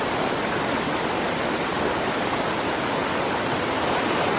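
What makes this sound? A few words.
stream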